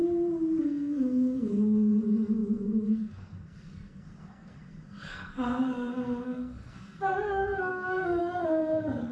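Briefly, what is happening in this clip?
A woman singing wordless background-vocal lines, the voice alone with no backing track heard.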